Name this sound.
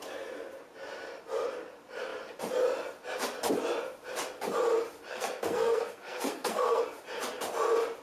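breathing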